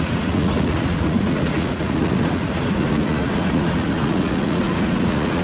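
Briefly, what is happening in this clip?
Freight cars rolling past close by: a steady, loud rumble of steel wheels on the rails, with a running clickety-clack of the wheels over the track.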